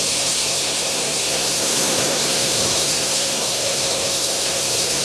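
Pressure washer jet spraying water onto a car's windscreen and roof, an even steady hiss, with a faint steady hum underneath.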